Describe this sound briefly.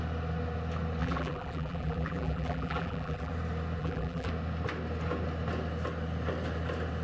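Komatsu PC200 long-arm excavator's six-cylinder diesel engine running steadily under working load, a deep even hum.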